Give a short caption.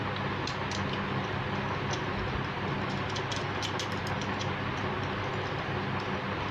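Scattered light clicks and taps from fingers handling a plastic switchboard with brass terminal screws, over a steady low hum.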